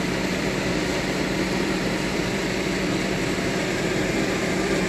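Steady room noise: an even hiss over a constant low mechanical hum.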